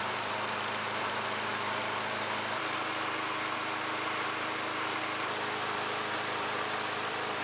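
Small single-cylinder lawn mower engine running steadily on E10 gasoline for a baseline run, its tone shifting slightly about three seconds in.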